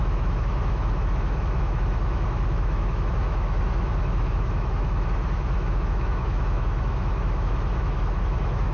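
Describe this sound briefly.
Class 35 Hymek diesel-hydraulic locomotive's Maybach engine running steadily and loud while the locomotive stands still, a deep even drone.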